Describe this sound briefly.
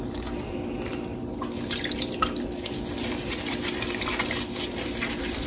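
Hot whey dripping and splashing in small irregular spatters as mozzarella curd is dipped into it and lifted out to be worked, over a steady low hum.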